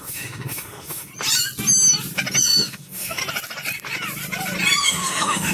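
Kitten mewing in short, high-pitched calls, loudest about one and a half and two and a half seconds in, with a run of quicker wavering calls near the end.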